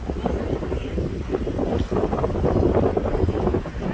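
Wind buffeting the phone's microphone as a steady low rumble, with indistinct background voices mixed in.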